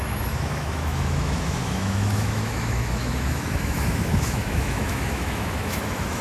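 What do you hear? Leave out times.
Steady road traffic on a wide multi-lane city avenue, with cars and engines passing.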